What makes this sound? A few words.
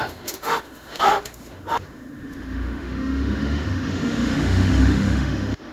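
dog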